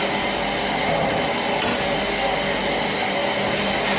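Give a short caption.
A steady rushing, rumbling background noise.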